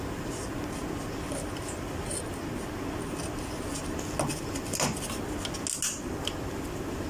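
A plastic push-pin clip on a car's grille mount being pressed and handled by fingers: a few sharp plastic clicks about halfway through, two of them close together, over a faint steady hum.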